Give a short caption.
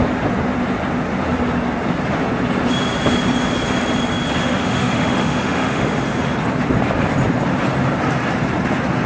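Freight train double-headed by two SBB electric locomotives passing close by.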